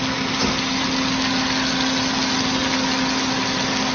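Chili peppers sizzling as they stir-fry in a large wok, over a steady machine hum.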